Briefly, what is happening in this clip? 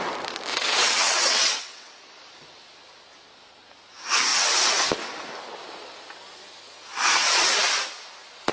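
Sky Ultra 160g Category 3 firework rockets fired one after another.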